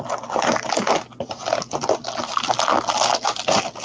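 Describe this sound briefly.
Plastic shrink wrap crinkling and tearing as a trading-card box is unwrapped and opened, with irregular rustling, scraping and sharp crackles throughout.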